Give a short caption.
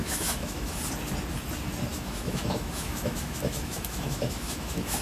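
Newborn French bulldog puppies giving a few faint, brief squeaks, with scattered soft clicks over a low, steady background.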